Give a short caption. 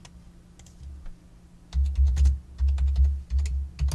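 A few faint clicks.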